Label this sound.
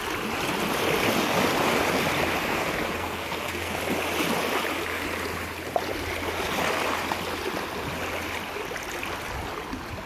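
waves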